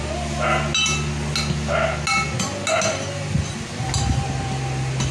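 Metal spoon clinking and scraping against a ceramic baking dish: a string of sharp clinks with a short ring, the last about four seconds in.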